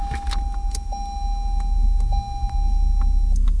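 Steady low rumble inside a car's cabin, with a thin steady high tone that cuts off near the end and a few light clicks as the chain of the pendant hanging from the mirror is handled.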